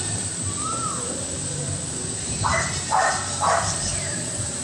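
An animal gives three short harsh calls about half a second apart, a little past the middle. A faint rising-and-falling bird whistle comes about a second in.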